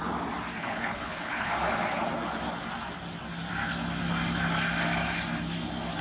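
A motor vehicle passing, its engine noise swelling over a few seconds with a steady low hum in the second half. A brief burst of leaf rustling and snapping clicks comes near the end.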